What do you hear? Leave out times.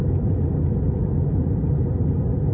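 Steady low roar inside an Airbus A320 airliner's cabin.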